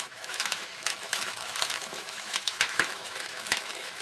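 Green 160 latex twisting balloon being twisted into bubbles and locked together by hand, the rubber rubbing on itself with an irregular run of sharp creaks and clicks, the loudest about three seconds in.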